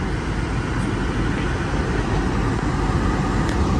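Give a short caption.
Steady hum and hiss inside the cabin of a 2021 Dodge Journey SXT with the vehicle running at rest.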